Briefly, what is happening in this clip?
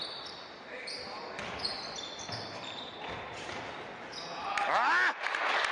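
Live basketball game sound: a ball bouncing on the hardwood court, sneakers squeaking in short high-pitched chirps.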